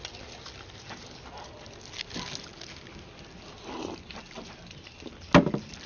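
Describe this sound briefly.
Eating sounds at a table of roast duck: irregular clicks, smacks and knocks of chewing and handling the food.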